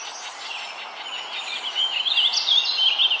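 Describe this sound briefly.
Birdsong: several songbirds singing over one another in a steady run of chirps, trills and whistled phrases, over a continuous rushing background noise.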